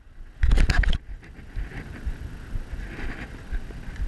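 A brief rush of wind buffeting the microphone, lasting about half a second and starting about half a second in, then a low steady outdoor background of breeze.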